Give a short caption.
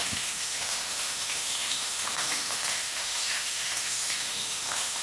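Carrot and capsicum sizzling steadily in hot oil in an aluminium kadhai, with a fine, even crackle.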